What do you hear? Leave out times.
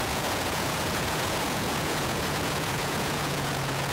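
1991 Yamaha FZR1000's inline-four engine running steadily while the bike cruises on an open road, under heavy wind rush.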